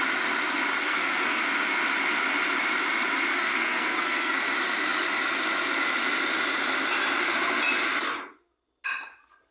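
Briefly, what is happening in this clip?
Electric food processor motor running steadily, grinding a kibe mixture of ground beef and bulgur wheat.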